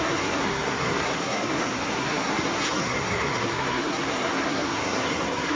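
Ready-mix concrete truck's diesel engine running steadily as wet concrete pours down its chute.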